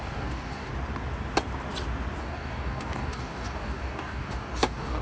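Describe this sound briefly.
Tennis rally on a hard court.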